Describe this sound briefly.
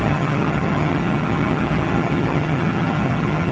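New Holland Workmaster 75 tractor's diesel engine running steadily as the tractor creeps forward.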